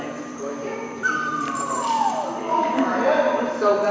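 Dog whining: a long high whine sliding down in pitch about a second in, followed by shorter whines.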